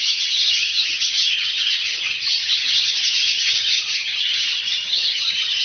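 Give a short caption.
Dense, continuous chirping and chattering of many small caged parrots together, a steady aviary chorus with no pauses.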